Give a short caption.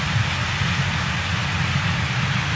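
New Holland CX combine harvester with a Geringhoff corn header running while harvesting maize: a steady mechanical drone that grows slowly louder as the machine comes closer.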